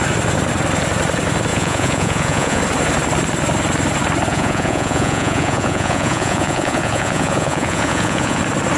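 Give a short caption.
Boeing CH-47 Chinook tandem-rotor helicopters hovering and lifting off: loud, steady rotor chop mixed with the running of their twin turboshaft engines.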